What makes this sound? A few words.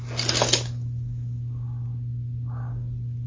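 rustling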